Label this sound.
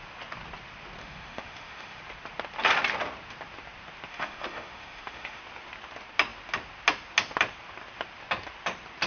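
wood striking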